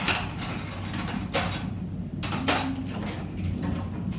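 Kitchen utensils and a jar being handled: a few scrapes and clinks, with two sharp knocks about one and a half and two and a half seconds in, as a tablespoon of peanut butter is scooped out.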